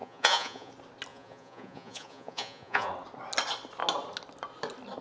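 Spoons clinking and scraping against bowls while eating: a metal spoon in a stone bowl and a wooden spoon on a ceramic plate, giving a string of irregular sharp clicks and scrapes.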